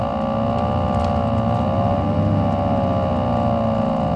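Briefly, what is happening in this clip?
Caterpillar C13 diesel engine of an MCI D4500CL coach running under way, heard from on board as a steady low drone.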